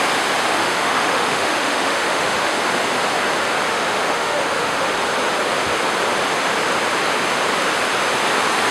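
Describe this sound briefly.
Water of a small rocky waterfall cascading over the rocks in a steady, even rush.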